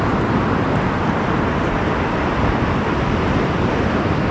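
Steady rush of rough surf breaking on the beach, mixed with wind rumbling on the microphone.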